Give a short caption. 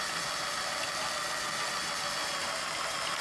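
A power drill turns a scissor jack's lead screw through a crank adapter, lowering the jack and its platform. A few light clicks come first.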